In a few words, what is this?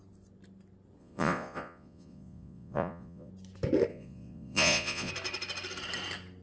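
spoon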